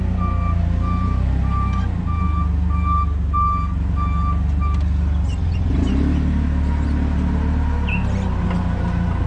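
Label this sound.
forklift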